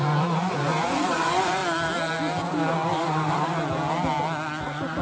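Several two-stroke bebek (underbone) race motorcycles being ridden hard on a dirt track, their engines revving and their pitch rising and falling as the riders work the throttle.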